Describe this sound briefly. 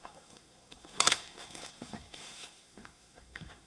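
Hands opening a Panini Obsidian trading-card box and tearing open the card pack.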